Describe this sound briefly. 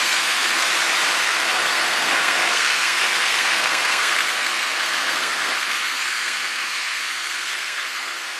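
Hailstorm downpour.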